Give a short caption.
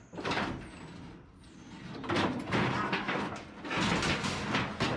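Steel roofing sheets being dragged and stacked: sheet metal scraping and sliding over sheet metal with repeated clattering bangs.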